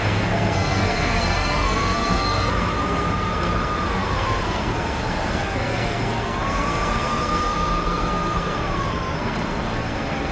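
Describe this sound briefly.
Street ambience.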